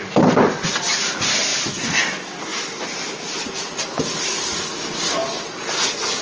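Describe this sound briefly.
Rubbing and scuffing noise.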